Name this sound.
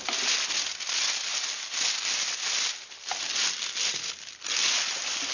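plastic sheeting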